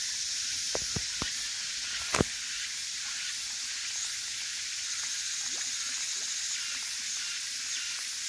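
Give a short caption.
Steady high-pitched hiss of outdoor ambience, with a few faint clicks.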